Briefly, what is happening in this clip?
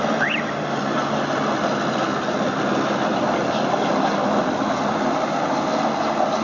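Engine of a 1947 vintage farm tractor running steadily under load as it drags a weight-transfer pulling sled.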